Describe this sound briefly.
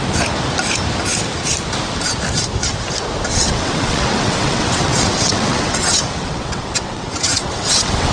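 Machete blade scraping bark off a wooden stick, a long run of quick, rasping strokes.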